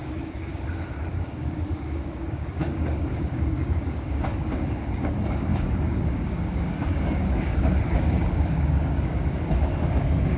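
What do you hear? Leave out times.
Northern Ireland Railways diesel multiple unit passing over a bridge.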